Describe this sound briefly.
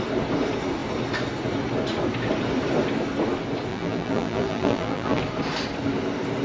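Tobu 5700 series electric train with nose-suspended (tsurikake) traction motors running, heard from the cab: a steady motor and gear hum over the running rumble, with the wheels clacking over rail joints and pointwork.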